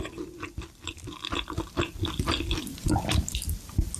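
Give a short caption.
Close-miked chewing and crunching of spicy sauce-coated fried chicken, a dense run of crackles and wet mouth sounds.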